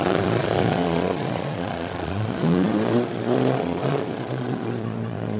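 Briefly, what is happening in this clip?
Demolition-derby pickup truck engines revving hard as the locked-together trucks push against each other, their pitch rising and falling over and over.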